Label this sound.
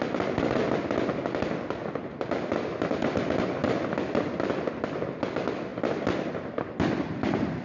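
fireworks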